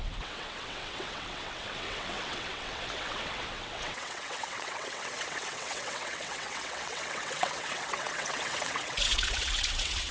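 Water of a small stream trickling and splashing. The sound changes abruptly about four seconds in, and again about nine seconds in, where a louder spray of splashing water begins.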